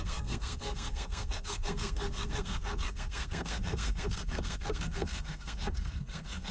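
A curved hand pruning saw cutting through a green bamboo stalk in quick, even back-and-forth strokes. The sawing stops right at the end.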